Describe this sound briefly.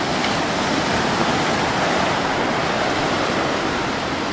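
Sea waves breaking and washing over a flat rocky shoreline.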